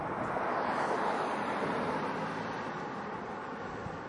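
Boeing 737-800's CFM56 turbofan engines running as the jet taxis and turns on the runway after landing: a broad, even rushing sound that swells about a second in and then slowly fades.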